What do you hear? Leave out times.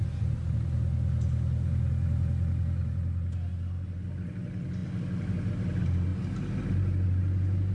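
Bugatti Chiron's quad-turbo W16 engine starting: a brief rising whine.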